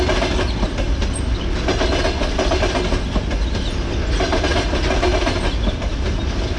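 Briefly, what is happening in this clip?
EP20 electric locomotive approaching and passing with a steady hum and whine.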